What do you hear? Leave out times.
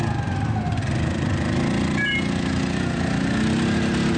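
Off-road engine revving hard in deep mud.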